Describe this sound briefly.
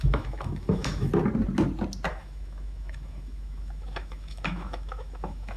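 Hands handling a toy pail on a string and a plush dog.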